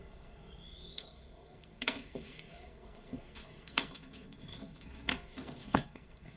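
Small metal parts of a Saffa 10 lighter clicking and clinking as its insert is worked out of the case and handled by hand. There is one sharp click about two seconds in, then a quick run of lighter clicks over the next two or three seconds.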